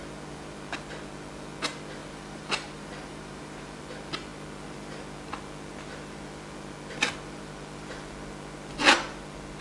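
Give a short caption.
A steel palette knife scrapes and spreads texture paste over a canvas in a series of short scrapes.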